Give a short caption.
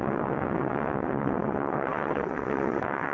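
Steady wind buffeting on the microphone of a camera on a moving bike, mixed with the rumble of the ride over the track.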